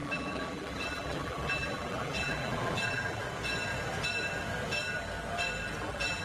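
Diesel switcher locomotive moving off, its engine rumbling low and fading as it goes, while its bell rings steadily at about three strikes every two seconds.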